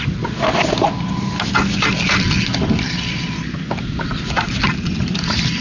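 Scattered light clicks and knocks of fishing tackle being handled aboard a skiff, over a faint steady low rumble.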